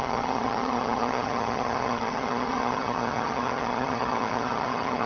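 Large metal lathe running steadily with a constant hum, its spindle at about 300 rpm, while a polycrystalline diamond (PCD) insert takes a light facing cut on an aluminium blank.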